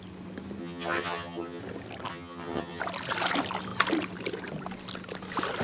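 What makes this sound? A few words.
water splashing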